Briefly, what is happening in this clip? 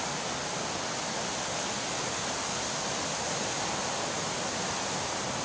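Ocean surf breaking on a sand beach, heard as a steady, even wash of noise.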